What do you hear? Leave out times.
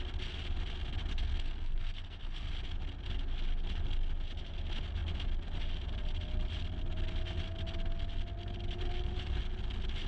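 Mercedes-Benz 300 SL Gullwing's fuel-injected straight-six running on the move, its pitch rising a few times as the car accelerates, heard from a camera mounted outside the car under heavy wind noise on the microphone.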